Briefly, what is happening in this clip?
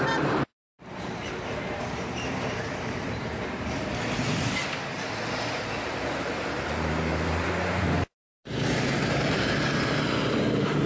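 Highway traffic.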